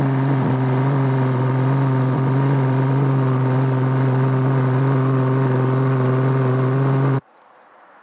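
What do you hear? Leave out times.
Inline-six engine and exhaust of a 1992 Mercedes 190E, heard from inside the cabin at a steady highway cruise: a loud, even drone that holds one pitch, the engine running on all six cylinders with its misfire fixed.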